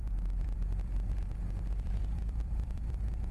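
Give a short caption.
2002 Toyota 4Runner heard from inside the cabin, moving slowly.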